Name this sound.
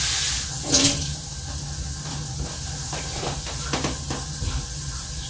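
water tap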